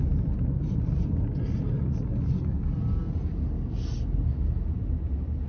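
Steady low rumble of road and engine noise inside a moving car's cabin, with a brief click about three and a half seconds in.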